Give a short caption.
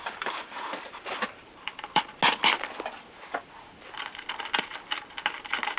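Plastic bodywork of a motorcycle, its seat unit and rear fender, being handled and fitted by hand: rustling and scraping with many small clicks.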